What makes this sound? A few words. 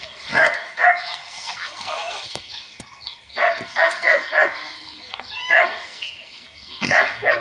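goose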